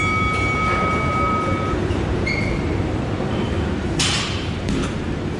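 A round-timer beep rings steadily for about two seconds, marking the start of a boxing round, with a shorter beep a moment later. About four and a half seconds in, a boxing glove strikes the heavy bag once with a sharp smack, just after a brief rushing noise, over a steady background hum of gym ventilation.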